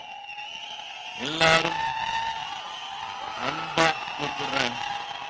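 A man speaking into a microphone over a PA, in a few short phrases with pauses between them.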